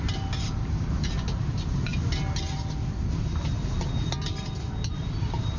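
Fried rice being stir-fried in steel woks over gas burners: metal spatulas and ladles scrape and clank irregularly against the pans, some strikes ringing briefly, over a steady sizzle and the constant low roar of the burner flames.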